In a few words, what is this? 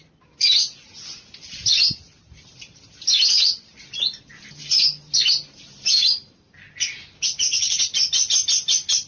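lovebird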